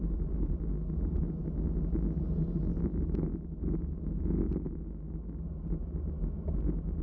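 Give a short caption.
Wind buffeting the microphone of a bike-mounted action camera on a fast descent: a loud, steady low rumble with a few scattered clicks.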